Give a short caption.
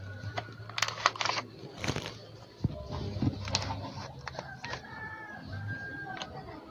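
Crinkling and clicking of a thin clear plastic sheet being pressed and adjusted in a loudspeaker's voice-coil gap, as a shim to centre the coil so the speaker will not play distorted. Several short crackles.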